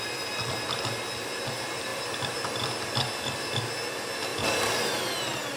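Electric hand mixer beating softened butter in a glass bowl: a steady motor whine, with the beaters ticking against the glass now and then. Near the end the whine starts to wind down in pitch and loudness.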